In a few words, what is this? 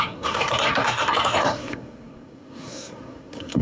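computer keyboard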